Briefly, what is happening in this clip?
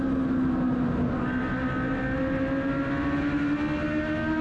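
Race car engine heard from inside the cockpit at racing speed.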